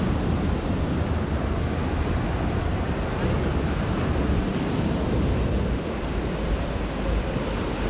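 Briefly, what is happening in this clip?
Ocean surf washing onto a beach in a steady rush, with wind blowing across the microphone.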